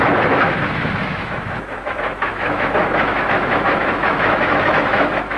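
Coarse copper ore rocks tumbling and clattering: a loud rushing rumble for the first two seconds, then a dense rattle of many stones knocking together.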